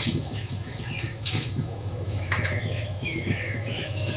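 White sesame seeds sprinkled by hand onto egg-washed buns on a metal baking tray, a few faint, brief patters as the seeds land.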